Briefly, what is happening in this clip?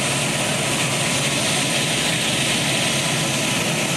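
Modified pulling tractor's engine running steadily while it sits hooked to the sled, before the pull.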